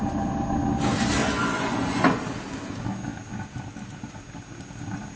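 A homemade waste-oil burner in a converted coal stove runs with a steady low rumble that dies down over the last few seconds as the stove door is opened and the air stops being forced through its center pipe. A single clank sounds about one and a half seconds in.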